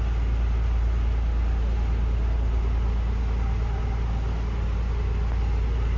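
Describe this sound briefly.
An engine running with a steady low drone. Three brief high-pitched tones stand out above it.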